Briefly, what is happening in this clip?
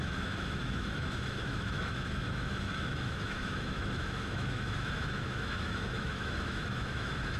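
Steady drone of a waste-sorting plant's machinery running: the windshifter air separator and its conveyor belts carrying shredded refuse.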